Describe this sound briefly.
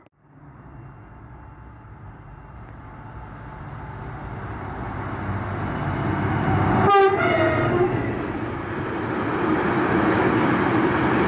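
Freight trains passing: a train of container wagons rumbles and clatters past over the rails and fades away.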